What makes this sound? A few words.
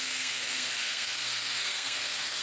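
angle grinder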